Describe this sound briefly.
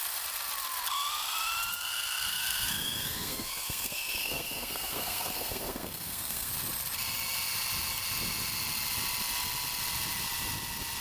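Traxxas Slash RC truck's electric motor and drivetrain whining as it drives.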